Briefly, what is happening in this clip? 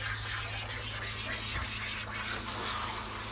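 Water spraying steadily from a hand-held shower sprayer onto a wet dog's coat in a plastic grooming tub, over a steady low hum.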